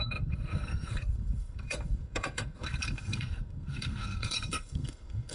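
Socket ratchet wrench clicking and clinking against metal while loosening the engine oil drain plug under a mini excavator. There are a series of sharp metallic clicks, the loudest about one and a half seconds in.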